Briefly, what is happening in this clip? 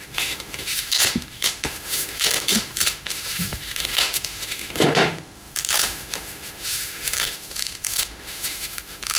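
A wood lathe winding down, its motor whine falling in pitch.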